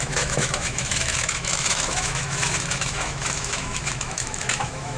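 Bitter gourd sautéing in a covered pan: irregular crackling and sharp pops, which thin out near the end, over a low hum.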